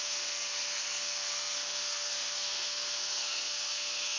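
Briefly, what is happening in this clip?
Narex EBU 125-6 angle grinder running free with no load, a steady whine.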